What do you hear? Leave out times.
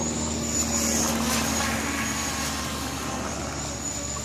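Atomik Barbwire 17-inch brushless RC boat running fast on the water: a high-pitched electric motor whine that dips and climbs again and again as the throttle changes and the boat turns.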